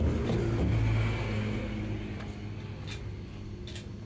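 A motor vehicle's engine hum, strongest in the first second or so and then fading away steadily, with a few light clicks.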